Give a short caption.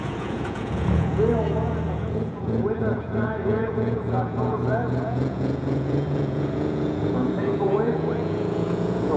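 Turbocharged diesel pickup truck engine at full throttle pulling a weight sled: it builds.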